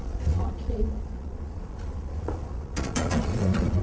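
A countertop toaster oven being loaded with a baking dish: a quiet stretch, then a short cluster of quick clicks and clatter near the end as the dish and the oven's door and rack are handled.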